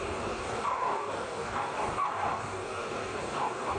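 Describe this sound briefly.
Hatchling crocodiles giving short, high chirping calls, about eight of them at uneven intervals, over a steady hiss.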